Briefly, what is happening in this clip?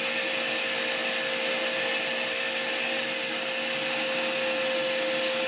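Vacuum cleaner running steadily with its hose drawing long hair into the nozzle: a constant motor whine over a rush of air, the whine creeping slightly higher in pitch.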